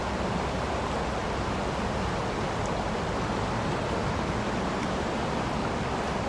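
River water rushing steadily: a fast-flowing, broken-water stretch of river giving an even, unbroken noise.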